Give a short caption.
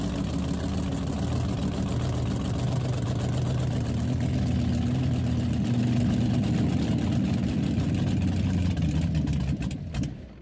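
Supercharged 581-cubic-inch Dart big-block V8 in a three-point hydroplane, running loud and steady at idle.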